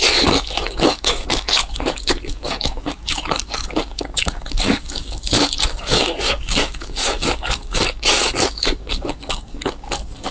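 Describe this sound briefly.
Close-miked eating sounds.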